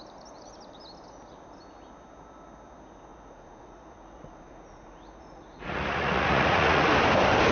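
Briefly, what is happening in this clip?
A TransPennine Express electric multiple unit passes close by at speed.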